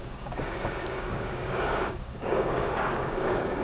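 A person breathing faintly close to the microphone: two long breaths, each about a second and a half, with a short pause between them.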